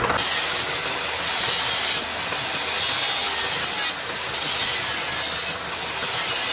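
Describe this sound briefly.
Metal lathe spinning a welded steel tube in a four-jaw chuck, with the cutting tool scraping and hissing across the welded end in uneven spells.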